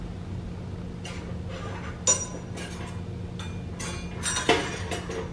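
Metal cutlery clinking and clattering a few times as a different knife is picked out, the sharpest clink about two seconds in and a small cluster near the end, over a steady low hum.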